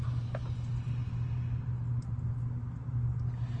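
Steady low background hum, with a few faint clicks and light rustling as a small wrapped ornament is handled and opened.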